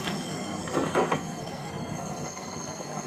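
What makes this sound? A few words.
soldering torch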